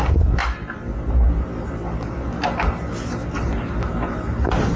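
Plastic casing of a Godex BP700 thermal label printer being handled and turned over: scattered sharp clicks and knocks, with a couple of low thumps, the sharpest knock near the end.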